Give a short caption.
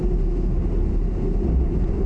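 Seoul Subway Line 2 train running along an elevated section, heard from inside the car: a steady low rumble that holds even throughout.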